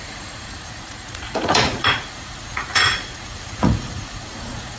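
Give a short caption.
Kitchenware knocking against a large frying pan while fried eggs are added to rice and stirred in with a spatula.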